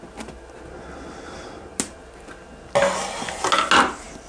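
Scissors snipping into plastic shrink-wrap: a couple of sharp clicks of the blades, then, from about three seconds in, a second or so of the plastic film crinkling and tearing.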